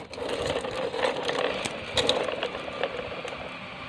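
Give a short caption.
Plastic toy truck rolling and scraping across a concrete floor.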